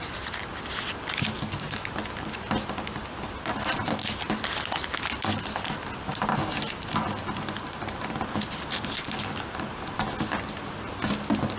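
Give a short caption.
A square of origami paper being folded and creased by hand: irregular crinkling and rustling, with sharp little crackles as fingers press and run along the folds.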